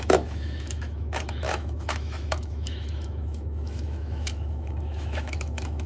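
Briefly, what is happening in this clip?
Plastic zip ties being snipped with cutters, giving sharp snaps.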